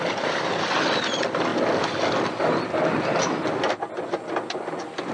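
Steady wind and water noise on an open boat. A few faint, short high calls come from gulls diving over a school of feeding bluefish and striped bass, and a quick run of clicks and knocks comes about three and a half seconds in.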